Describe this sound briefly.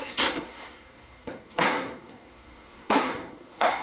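Steel bar clamps being set and tightened on a glue-up of wooden boards: irregular knocks and clanks as the bars and sliding jaws hit the wood and the tabletop, several ringing briefly.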